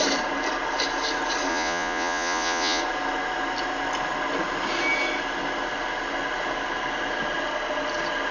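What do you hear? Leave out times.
Wood lathe running, with a hand-held turning tool cutting into a spinning wooden rolling-pin blank as sizing cuts are taken down to marked diameters.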